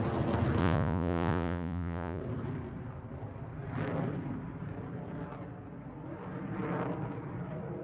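Boeing F-15QA twin-engine jet fighter passing, a loud rumbling jet noise broken by sharp crackles that fades toward the end.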